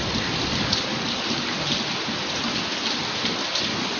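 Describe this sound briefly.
Steady heavy rain falling on a flooded yard and on glass louvre windows, an even hiss full of small drop ticks.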